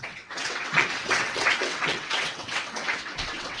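Audience applauding, starting suddenly and continuing steadily as many quick claps.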